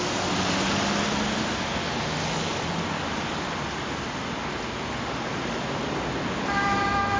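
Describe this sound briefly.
Road traffic passing.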